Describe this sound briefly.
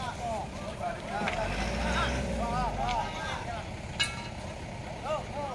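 A tow truck's engine running.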